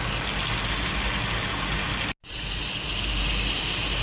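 Flour-coated potato pieces deep-frying in hot oil, a steady sizzle. It drops out for a moment a little over halfway through, then comes back louder and slowly settles.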